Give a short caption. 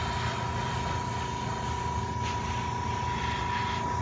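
Iwata airbrush spraying paint: a steady hiss of air that swells and fades as the trigger is worked.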